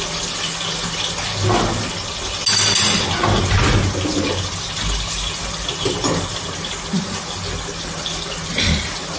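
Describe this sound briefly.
Water running from a kitchen tap with a steady hiss, with scattered clinks and knocks of dishes.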